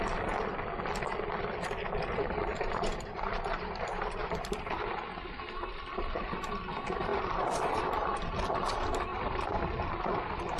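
Crooked Path Rogue electric bike ridden over a rough dirt trail: tyres crunching over dirt and stones and the bike rattling, with irregular clicks and knocks over a steady rush of noise.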